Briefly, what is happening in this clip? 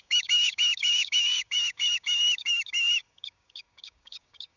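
Osprey calling close to the microphone.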